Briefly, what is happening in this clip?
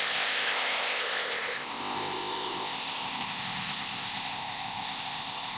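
Lifted 4x4 pickup trucks driving through a mud pit, their engines revving hard with the pitch rising and falling.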